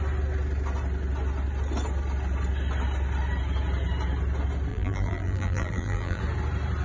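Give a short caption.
Steady low mechanical hum, like an engine running at idle, with a few faint clicks and knocks.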